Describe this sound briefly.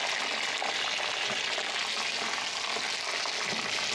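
Breaded chicken nuggets sizzling as they shallow-fry in oil in a frying pan, with a few sharp clicks.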